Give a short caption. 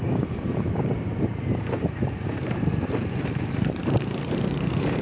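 Motor scooter running at steady riding speed, heard from the rider's seat, with wind buffeting the microphone and road rumble.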